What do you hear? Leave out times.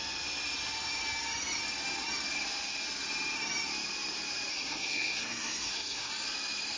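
Electric motors and rotors of a Double Horse 9053 Volitation coaxial RC helicopter in flight: a steady high whine whose pitch dips and recovers again and again as the throttle is worked.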